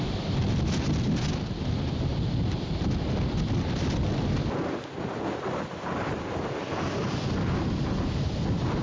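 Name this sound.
wind noise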